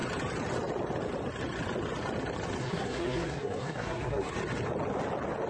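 A small work boat's engine running steadily under way, mixed with heavy wind noise on the microphone.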